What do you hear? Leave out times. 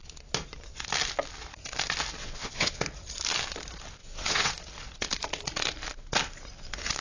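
Blocks of gym chalk crushed and crumbled by hand, with dense, irregular crunching and crackling, along with the crinkle of the paper wrappers on the blocks.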